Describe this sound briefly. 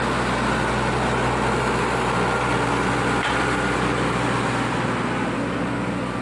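Fendt 820 Vario tractor running steadily as it drives past pulling a slurry tanker with an injector.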